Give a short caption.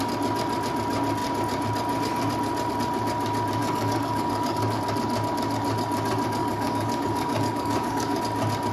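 Brother Innov-is 200 computerized sewing machine sewing at a steady speed with a high motor whine.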